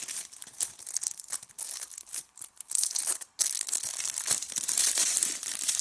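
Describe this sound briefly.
Plastic shrink-wrap being picked at and peeled off a Blu-ray case.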